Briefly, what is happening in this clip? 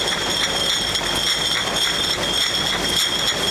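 Beer bottling line machinery running: a steady high-pitched whine over constant rapid clicking and clinking of glass bottles moving through the machines.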